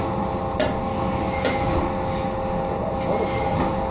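Two sharp knocks on a wooden butcher-block table, under a second in and again about a second later, as lamb cuts are worked with a knife, over a steady mechanical room hum.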